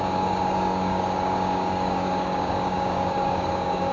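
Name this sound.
motorcycle engine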